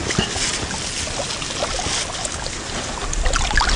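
River water lapping at the shore, a low steady wash that swells near the end, with a few faint clicks.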